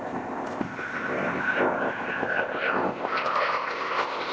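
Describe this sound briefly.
Blue Angels F/A-18 Super Hornet jets flying past overhead: the steady rushing noise of their twin turbofan engines.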